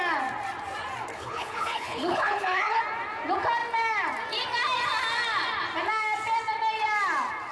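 Men's voices delivering Maithili stage dialogue into handheld microphones, the words running on without a break.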